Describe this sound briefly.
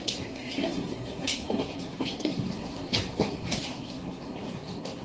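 Small dogs playing on a hard floor: occasional short dog vocalisations among many quick clicks and taps.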